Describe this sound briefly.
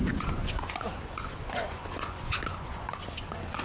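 Pickleball paddles hitting plastic balls: many sharp, irregular pocks from this and the surrounding courts, under scattered background voices.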